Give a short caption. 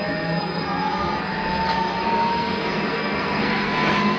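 Electric traction drive of a Škoda 31Tr trolleybus whining as the trolleybus accelerates, the whine rising slowly and evenly in pitch, over a steady low hum and road noise inside the passenger cabin.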